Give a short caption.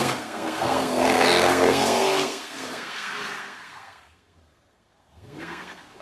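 Dodge Charger doing donuts: its engine revving in repeated rises and falls while the rear tires squeal on wet asphalt.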